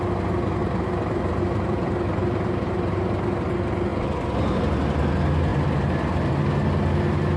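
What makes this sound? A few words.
concrete pump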